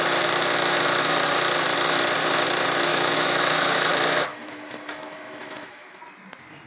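Sewing machine running steadily as it stitches free-motion embroidery through hooped cloth, cutting off abruptly about four and a half seconds in. After that only faint clicks and handling noises remain.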